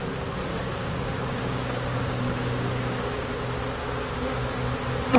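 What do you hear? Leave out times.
Honey bees of an opened hive buzzing steadily, with single bees whining past close by; the colony is disturbed and defensive.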